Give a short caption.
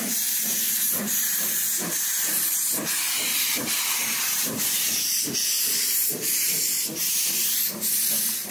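Steam locomotive 1077 pulling away from the station: a steady hiss of steam blowing from its open cylinder cocks.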